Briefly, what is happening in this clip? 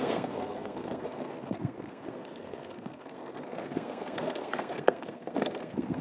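2013 Norco Truax mountain bike descending a dirt-and-gravel trail at speed: tyres rolling and crunching over loose ground, with frequent clicks and knocks from the bike.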